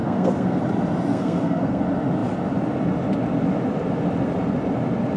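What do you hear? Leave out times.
Steady engine and road noise heard from inside a car cabin with the windows rolled up, as the car rolls slowly along.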